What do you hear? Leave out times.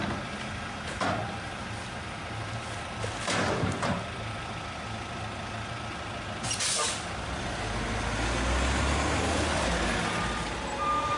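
Mack front-loader garbage truck with a carry can.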